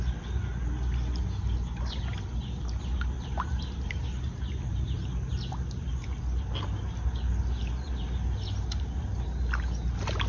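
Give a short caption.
Steady low rumble of outdoor water ambience, with scattered splashes and knocks as a bamboo-poled lift net is worked in floodwater.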